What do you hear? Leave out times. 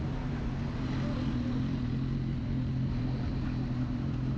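City street traffic noise: a steady low hum under an even rushing haze.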